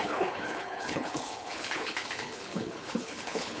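Corrugated cardboard shipping box being handled and tipped up on a wooden table: repeated scrapes, rustles and knocks of the cardboard.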